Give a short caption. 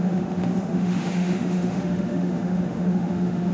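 A steady low electrical hum.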